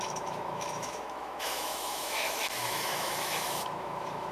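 Airbrush spraying yellow acrylic paint onto a crankbait lure blank: a high hiss that starts about one and a half seconds in and stops near the end, over a steady hum, with a sharp click partway through.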